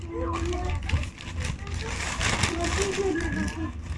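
Soft voices in the room, quieter than close speech, with rustling and small handling noises in between.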